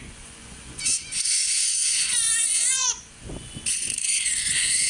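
A baby's short, high-pitched cry that bends up and down in pitch, about two seconds in, over a rushing background noise that comes and goes.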